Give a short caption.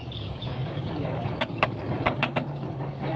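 A sickle blade cut from a motorcycle brake disc, with its wooden handle being knocked and pressed onto the tang.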